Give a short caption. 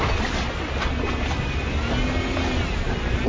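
A Jeep crawling a rocky trail, heard from a camera mounted on the vehicle: a steady low engine and drivetrain rumble under heavy wind buffeting on the microphone.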